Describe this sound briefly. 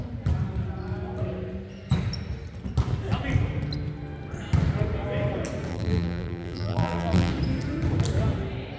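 A volleyball being struck and bouncing on a hardwood gym floor: a string of sharp smacks and bounces that ring in the large hall, over players' voices.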